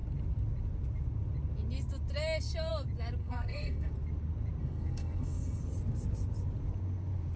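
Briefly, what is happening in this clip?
Steady low rumble of a car driving at highway speed, heard from inside the cabin: engine and tyre noise on the road.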